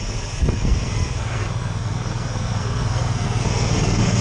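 Small tracked motorized snow tow's engine running steadily as it approaches, growing a little louder towards the end. Two short knocks sound about a second in.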